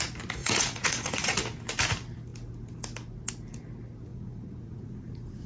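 A plastic pen packet being torn and pulled open by hand: a quick run of crinkles and clicks for about two seconds, then a few separate clicks over a low steady hum.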